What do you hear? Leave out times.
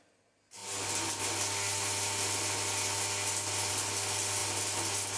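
Electric stick-electrode arc welding on thin steel angle.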